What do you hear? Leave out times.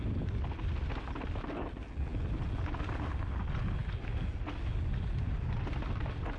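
Trail mountain bike descending dry, dusty dirt singletrack at speed: constant wind buffeting on the body-mounted camera's microphone, tyres rolling over dirt and rocks, and frequent knocks and rattles from the bike over bumps.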